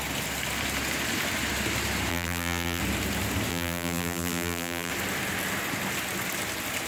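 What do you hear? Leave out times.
Heavy tropical rain falling steadily on floodwater, foliage and the ground, a dense even hiss.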